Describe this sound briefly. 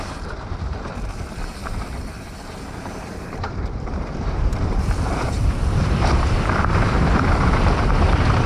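Riding noise from a Commencal Supreme DH29 downhill mountain bike descending a dirt trail: wind rushing over the action camera's microphone, tyres rumbling, and scattered knocks and rattles from the bike over bumps.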